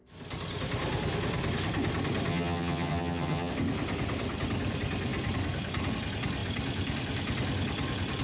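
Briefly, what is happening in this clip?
Swaraj XM tractor's diesel engine idling.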